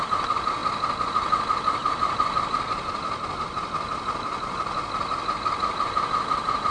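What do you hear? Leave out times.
An engine idling steadily.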